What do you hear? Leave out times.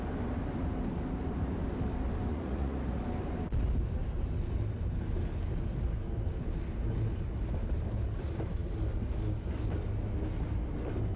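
Electric trains and rail wagons on the move: a steady low rumble with the clatter of wheels and couplings.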